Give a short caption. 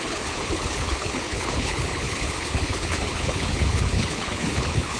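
Water splashing steadily from the small bubbler jets of a tiered, tiled fountain and falling back into its basins, with a low rumble now and then.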